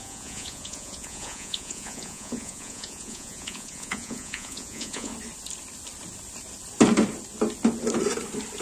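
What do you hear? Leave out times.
Corn fritters deep-frying in hot oil, a steady sizzle, while hot oil is ladled over fritters stuck to the pan's sides.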